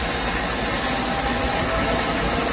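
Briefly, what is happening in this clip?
Tractor engine running steadily under load as it pulls a seed drill through heavy ploughed soil.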